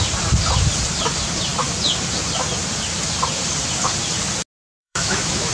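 A young chick peeping: short, high calls repeated about twice a second over a steady hiss. The sound cuts out for a moment near the end.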